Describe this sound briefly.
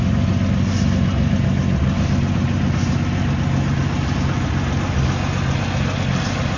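1965 Ford Falcon's six-cylinder engine idling steadily.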